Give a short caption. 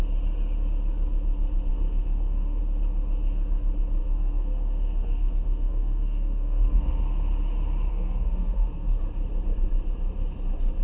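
Steady low rumble of a car's engine and road noise heard from inside the cabin.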